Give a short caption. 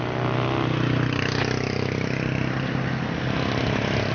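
Motorcycle engine running on the move.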